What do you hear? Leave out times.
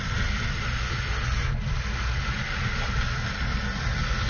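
HO-scale Athearn Blue Box model locomotive running steadily on its track under a newly fitted Digitrax DH126 DCC decoder: the motor and gear drive give a continuous whir.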